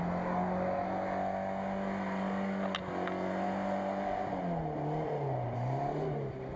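Ford Maverick SUV's engine running at steady revs, then revving up and down several times as it drives. Two short sharp clicks about two and a half seconds in.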